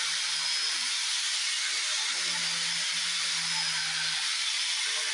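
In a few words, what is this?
power tool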